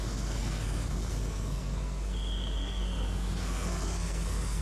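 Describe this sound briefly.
Road traffic on a wet street.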